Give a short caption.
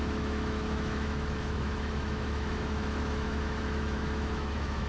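In-cabin sound of a 1993 BMW E36 325i's M50B25 inline-six with aftermarket headers and exhaust, pulling at steady speed on the motorway over constant tyre and road noise.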